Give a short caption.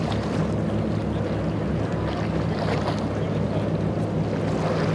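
Twin Suzuki 250 V6 four-stroke outboards pushing a center-console boat at speed: a steady low engine drone over the rush of water from the hull and wake.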